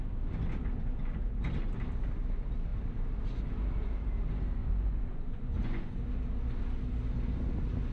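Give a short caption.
Bus engine running while the bus is driven, heard from the driver's position.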